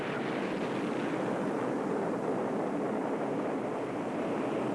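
Steady rushing roar of ICBM rocket motors lifting off from their silos, starting suddenly.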